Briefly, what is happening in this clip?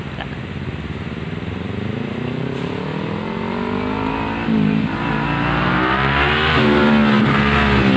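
Kawasaki Ninja 250 motorcycle approaching, its engine rising in pitch as it revs up through the gears, with drops in revs at the gear changes, growing louder as it comes closer.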